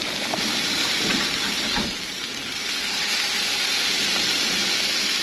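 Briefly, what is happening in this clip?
Fish fillets frying in a hot pan with onions and capers.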